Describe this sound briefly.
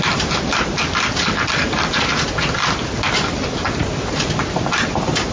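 A cat crunching dry kibble.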